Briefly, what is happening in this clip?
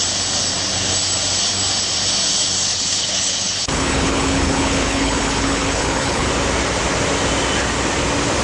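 Air ambulance helicopter running on the ground with a steady hissing whine.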